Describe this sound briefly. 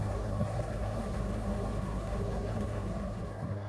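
Yamaha outboard motor running steadily, driving a small sailboat under way, with a constant low hum.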